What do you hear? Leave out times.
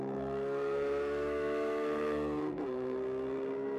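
Kayo MR150 pit bike's single-cylinder engine revving up under acceleration.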